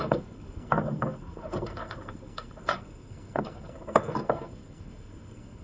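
Small metal fittings (bolts, nuts and Allen keys) clinking and rattling as they are handled and set down on a wooden workbench: a string of light clicks and short rattles, the last about halfway through.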